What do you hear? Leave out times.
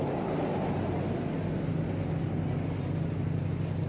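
A motor engine running steadily with a low hum.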